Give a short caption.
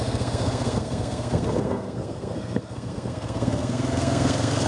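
Vehicle engine running steadily while driving along a gravel road.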